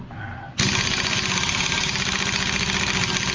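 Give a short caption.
Pneumatic impact wrench hammering on the pinion nut of a GM 12-bolt rear differential, driving it down toward crushing the pinion crush sleeve.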